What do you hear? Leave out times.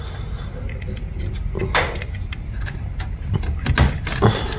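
Wires and the plastic gear housing of a garage door opener being handled and worked loose by hand: scattered light clicks and rattles of plastic.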